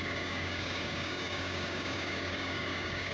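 Steady running noise of a 110cc motorcycle being ridden: a constant engine drone under an even rush of wind.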